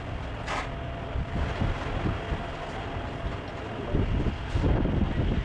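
Steady background roar with low rumbling, and a short clink about a second in; the low rumbling grows heavier about four seconds in.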